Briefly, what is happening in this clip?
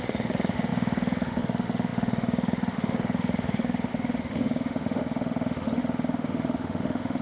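Honda FG201 Petit na mini tiller's small four-stroke engine running steadily at idle.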